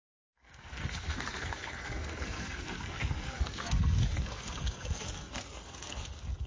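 Water streaming and dripping off a cast net as it is hauled up out of a pond, starting about a second in after a moment of silence.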